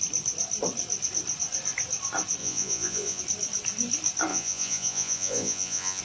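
A high insect trill pulsing about nine times a second, with a few faint soft knocks as sweet-potato dough balls go into hot oil.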